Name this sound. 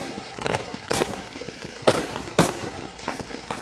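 fireworks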